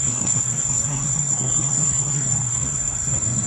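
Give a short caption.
Steady high-pitched insect drone running unbroken, over a steady low rumble.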